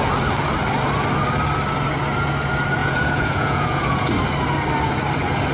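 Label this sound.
siren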